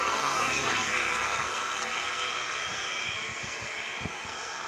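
Steady low outdoor rumble with a light hiss, with a few soft low thumps a little past the middle.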